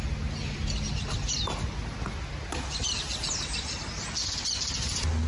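Small birds chirping in short high calls, with a rapid trill about four and a half seconds in, over a steady low rumble. Three sharp knocks from the tennis rally, a racket striking the ball and the ball bouncing on the court, come between about one and a half and two and a half seconds in. A low hum grows louder near the end.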